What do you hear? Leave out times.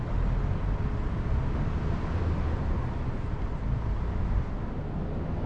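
City road traffic heard from a moving bicycle.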